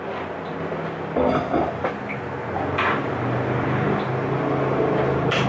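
A frying pan set down on a gas range's grate with a knock about one and a half seconds in, then handling knocks and a sharp click about five and a half seconds in as the burner is turned on, over a steady low hum that grows louder from about three and a half seconds in.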